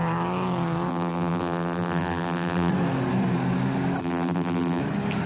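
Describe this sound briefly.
Several folkrace cars' engines revving hard on a gravel track, their pitches wavering up and down as the throttle comes on and off.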